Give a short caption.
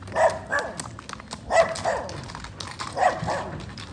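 A dog barking: three pairs of short barks, over the faint clip-clop of a horse's hooves walking on gravel.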